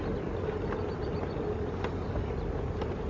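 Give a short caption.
Mountain bike tyres rolling over the planks of a wooden boardwalk, a steady rumble.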